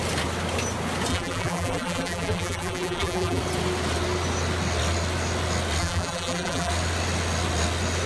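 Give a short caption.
Allis-Chalmers 185 tractor engine running steadily while pulling and powering an International 440 wire-tie baler through a straw windrow.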